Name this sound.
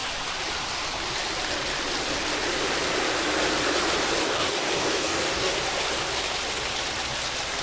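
water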